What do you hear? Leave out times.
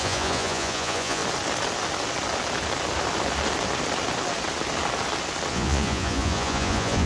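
Heavy monsoon rain pattering steadily on an umbrella and the ground, with low rumbles of thunder a few times.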